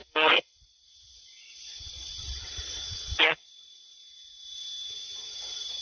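Spirit box sweeping through radio stations: three choppy fragments of broadcast voice near the start and one more about three and a half seconds in, each cut off abruptly, then a faint steady static hiss with a thin high whine.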